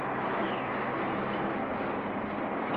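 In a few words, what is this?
traffic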